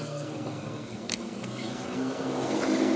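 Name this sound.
vehicle engine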